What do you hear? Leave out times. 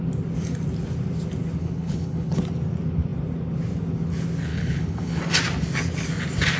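Rustling and scraping as a Bernese mountain dog squirms and rolls on a wooden floor close to the microphone, its fur and paws brushing and scratching.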